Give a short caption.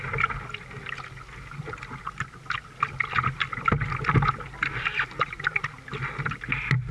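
Canoe being paddled on a river: a wooden paddle dipping and pulling through the water, with water splashing and lapping along the hull.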